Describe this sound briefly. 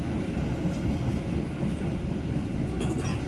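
Steady low rumble of a Kereta Api Indonesian passenger train running along the track, heard from inside the carriage.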